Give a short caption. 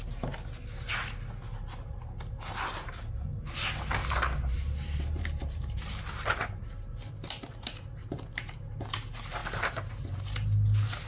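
Paper pages of a picture book being turned and smoothed flat by hand, rustling and crinkling, with a few sharp snaps along the way.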